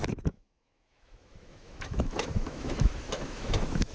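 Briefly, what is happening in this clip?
Wind buffeting the microphone of a bike-mounted or body-worn camera, a steady rushing noise broken by scattered clicks and knocks from the bike over rough, rocky trail.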